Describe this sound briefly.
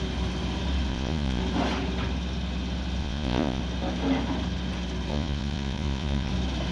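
Bobcat T590 tracked skid steer loader running steadily while it drives and turns with its bucket raised, with a few short knocks along the way.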